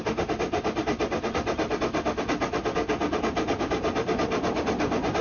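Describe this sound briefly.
Hunslet saddle-tank steam locomotive Trangkil working a passenger train, running with a rapid, steady exhaust beat.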